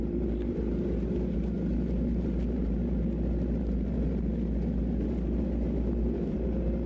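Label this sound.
motorcycle engine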